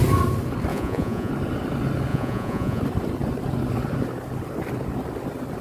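Wind rumbling on the microphone over a low, steady engine hum.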